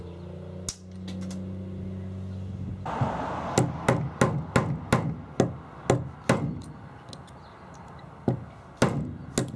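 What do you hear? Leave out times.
Hammer striking a steel pin punch in bursts of quick, sharp blows, driving the pin out of a Dodge NV4500 shifter stub.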